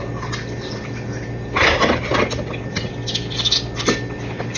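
Balut eggshell being cracked and picked open at its wide end: small scattered clicks and crackles, with one sharper crack about two seconds in.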